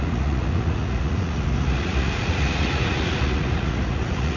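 Steady low rumble of city background noise, with a faint higher hiss that comes up about one and a half seconds in.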